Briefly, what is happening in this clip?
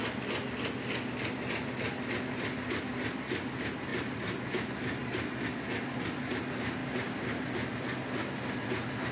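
Bluecrest Rival mail inserter running at production speed: a steady mechanical hum with a rapid, even clacking from its feeders, gripper arms and transport.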